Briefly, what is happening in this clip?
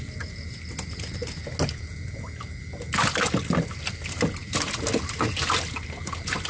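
Water splashing and sloshing as a hand net is worked through shallow water.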